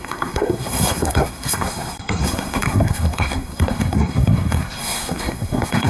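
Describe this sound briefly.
Dachshund chewing and pushing a hard plastic toy about on a leather sofa: irregular clicks and knocks of plastic.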